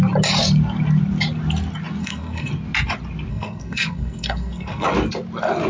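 Close-miked mouth sounds of a person chewing a mouthful of fried noodles: wet smacks and small lip clicks, scattered irregularly. A low hum at the start fades away over the first couple of seconds.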